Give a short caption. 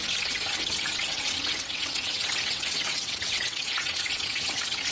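Pork hock deep-frying in a pan of hot oil.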